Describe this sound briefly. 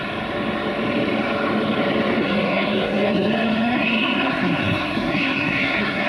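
A CFR class 060-DA (LDE2100) diesel-electric locomotive's Sulzer twelve-cylinder diesel engine running as the freight train approaches, growing steadily louder.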